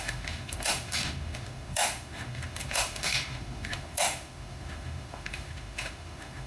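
Sharp mechanical clicks from a partly dismantled Canon Demi EE17's shutter mechanism as it is worked by hand: three louder clicks about two seconds apart, with a few fainter ticks between them.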